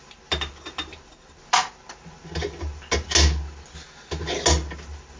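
Steel vise and clamp blocks being tightened around a pistol barrel: a few separate metal knocks and clanks, the loudest about halfway through.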